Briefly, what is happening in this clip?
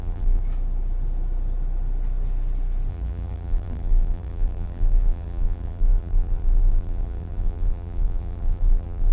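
Mercedes-Benz Citaro facelift city bus idling at a standstill, a steady low engine rumble heard from inside the cabin.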